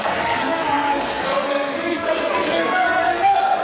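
A basketball being dribbled on a hardwood gym floor, under steady crowd chatter and shouting that echoes in the hall, with a sharper thump about three and a half seconds in.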